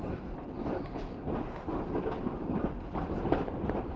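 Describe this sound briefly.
A heritage passenger train's carriage rolling along the track, heard from on board: a steady rumble with frequent irregular clicks and knocks from the wheels on the rails.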